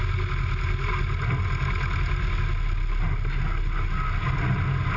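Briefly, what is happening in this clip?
Wittman Tailwind light aircraft's piston engine and propeller running steadily under power, with a continuous rush of airflow noise.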